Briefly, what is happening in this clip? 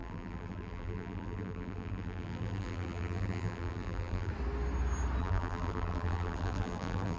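City street traffic: passing vehicles' engines and tyres on the road, growing steadily louder.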